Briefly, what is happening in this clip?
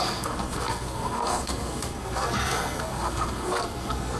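Plastic Transformers action figure being handled and reconfigured: scattered clicks and small rattles as its parts are moved and pressed into place, about half a dozen sharper clicks among them.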